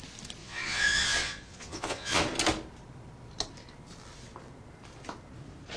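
Kitchen handling sounds around a burnt dish: a short hiss, then one sharp clattering knock about two seconds in, with a few fainter clicks after it.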